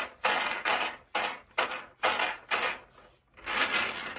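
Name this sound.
toy figures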